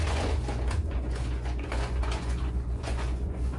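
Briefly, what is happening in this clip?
Clear plastic packaging bag crinkling and rustling as it is handled and pulled open.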